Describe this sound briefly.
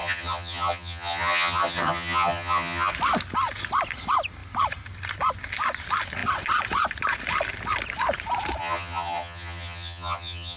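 Muscovy duck hen and her newly hatched ducklings calling in the nest.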